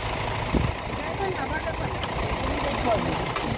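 Safari vehicle's engine running, a steady low rumble, with a bump just under half a second in. People talk indistinctly in the background.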